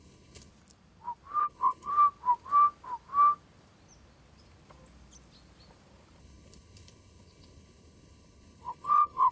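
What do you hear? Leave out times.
A person whistling.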